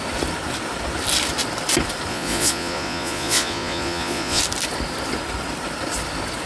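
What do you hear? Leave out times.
A machete chopping bunches of green vegetable stalks held in the hand, the pieces dropping into a cooking pot.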